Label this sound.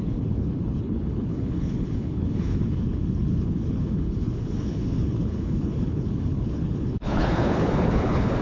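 ocean surf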